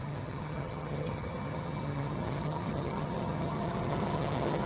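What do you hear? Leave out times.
Green Basel low-floor tram (Bombardier Flexity) passing close by: the whine of its electric traction drive glides upward in pitch and holds, over the rumble of steel wheels on the rails, with a high steady whistle above.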